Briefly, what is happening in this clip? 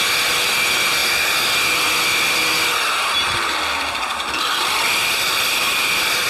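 A few knocks.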